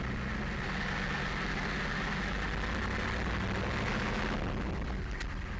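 Monster truck engine running loud and steady while the truck is under way, heard from inside the cab and so loud that the recording is distorted.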